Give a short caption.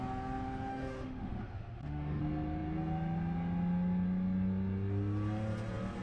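BMW M2 Competition's twin-turbo straight-six at full throttle on track, accelerating hard through the gears: the engine pitch climbs steadily in each gear and drops sharply at every shift, again and again, with a couple of deeper dips where it comes off the throttle.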